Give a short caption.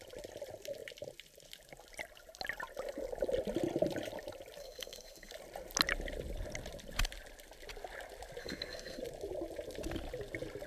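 Muffled underwater water noise heard through a submerged camera's housing, a steady rushing and sloshing as a freediver swims.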